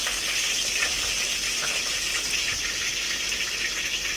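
Curry leaves sizzling in hot coconut oil, a steady hiss with small crackles that slowly dies down.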